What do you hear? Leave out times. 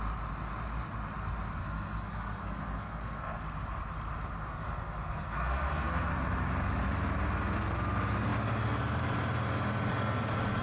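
Heavy diesel engines of farm tractors towing a loaded truck out of the mud.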